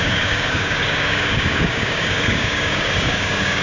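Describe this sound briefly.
John Deere 9420 tractor's 450 hp diesel engine running steadily under load while it pulls an air seeder through stubble.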